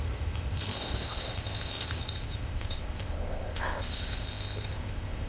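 Spinning reel clicking in fast runs with scattered single ticks between, as line is fought against a hooked bass.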